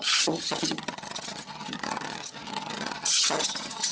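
Two metal-wheeled Beyblade spinning tops are launched into a clear plastic stadium. A sharp pull-and-release burst comes just after the start, then the tops spin, whirring and rattling steadily as they grind against the plastic floor. A louder burst of noise comes near the end.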